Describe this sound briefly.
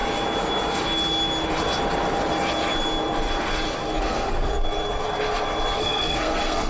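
Aircraft turbine engines running steadily, a loud roar with a high steady whine over it.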